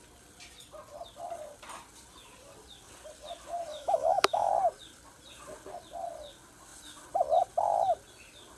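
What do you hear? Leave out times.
Spotted dove cooing.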